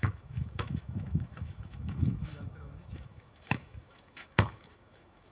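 Volleyball struck back and forth by hand, a few sharp smacks: two close together near the start and two about a second apart near the end, the last the loudest, over a faint low rumble early on.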